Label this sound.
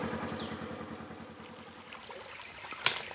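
sticks snapping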